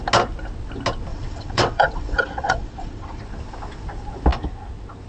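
A handful of sharp knocks and clicks at irregular intervals, the loudest about one and a half seconds in: gear and fish being handled on a fishing boat's deck.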